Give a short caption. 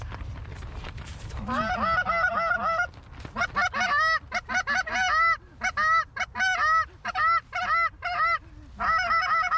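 Canada goose honks and clucks, loud and close, in rapid runs broken by short gaps, over a low rumble of wind.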